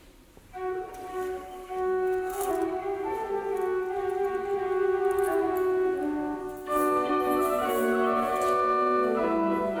stade, st.cosmae kirche - barockorgel, september 2010 (binaural recording)